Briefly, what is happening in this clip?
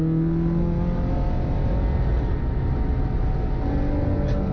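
Rally car engine heard from inside the cockpit on a gravel stage, pulling hard, its revs dropping and climbing again several times, over a steady rush of tyre and gravel noise.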